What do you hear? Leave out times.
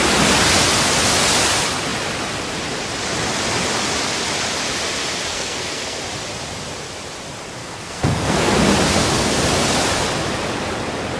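Sea waves breaking on a beach: a steady rush of surf with four louder surges, three of them starting with a sudden crash and slowly washing away.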